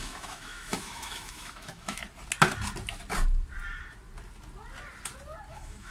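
Handling of a thin plastic bottle packed with soil: scattered clicks and crinkles of the plastic as onion sets are pushed in through its side, the sharpest about two and a half seconds in, followed by a short dull thump.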